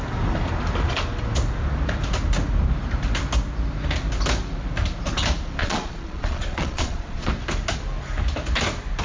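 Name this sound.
knocks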